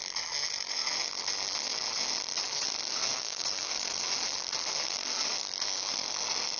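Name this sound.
speaker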